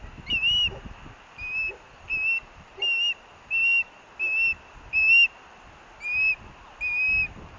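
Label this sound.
osprey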